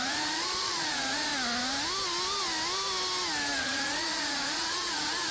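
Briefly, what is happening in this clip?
Brushless motors and propellers of a GEPRC Cinelog 35 3.5-inch cinewhoop FPV drone, recorded on board: a loud, steady buzzing whine that changes pitch with the throttle.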